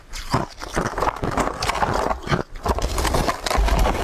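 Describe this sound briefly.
A person biting and chewing white shaved ice: a dense, continuous run of rapid crunches.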